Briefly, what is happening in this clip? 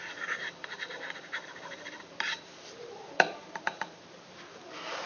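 Scratching and tapping by hand right on the plate of a Sound Grabber II boundary microphone: short stretches of scratchy rubbing and a few sharp taps.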